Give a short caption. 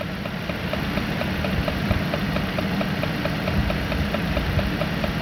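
A few faint thumps.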